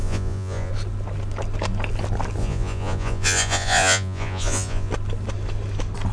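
A person eating rice porridge with a metal spoon: chewing and small spoon clicks over a steady low hum, with a short, loud scraping rustle about halfway through.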